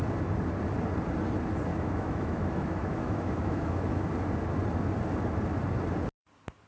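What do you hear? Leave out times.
Steady low rumble of road and engine noise heard from inside a moving car.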